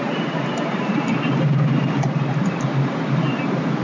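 A few sharp computer-keyboard keystrokes, about five spread over the middle, over steady background noise with a low rumble that swells briefly in the middle.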